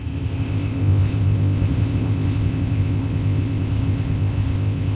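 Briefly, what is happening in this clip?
A fishing charter boat's engine drones steadily under way.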